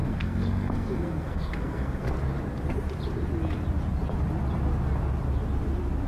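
A pigeon cooing on and off over a steady low rumble of street ambience, with a few faint high chirps and light clicks.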